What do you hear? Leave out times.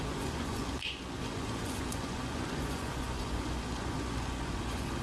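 Clicks from a Manfrotto PIXI mini tripod's plastic legs being folded together in the hand.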